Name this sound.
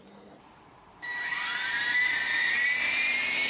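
toy helicopter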